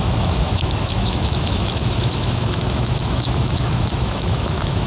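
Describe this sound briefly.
Chihuahua chewing a bean.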